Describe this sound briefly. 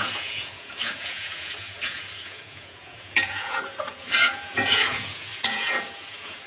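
A steel spatula scrapes and knocks against a metal pot in quick, irregular strokes as a spice paste with grated coconut is stirred and fried down (bhuna). A steady sizzle of the frying masala runs underneath.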